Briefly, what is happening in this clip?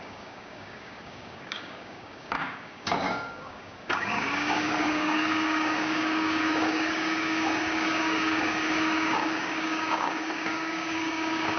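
A few knocks.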